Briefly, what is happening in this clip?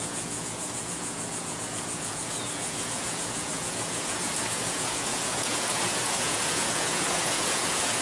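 Casablanca Columbia II ceiling fan running.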